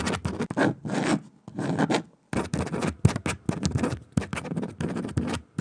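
Hand-lettering on black paper: a run of short scratchy writing strokes, one after another, with brief pauses between letters.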